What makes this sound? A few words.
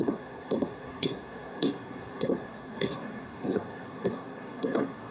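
electrical spark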